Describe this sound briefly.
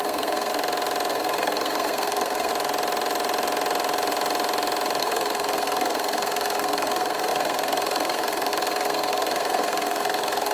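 Film projector running steadily: an even motor hum and mechanical whir with no change in pitch or level.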